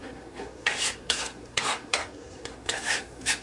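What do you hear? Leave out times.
A spoon scraping chopped sweet pickles across a plastic cutting board and knocking against a small glass bowl.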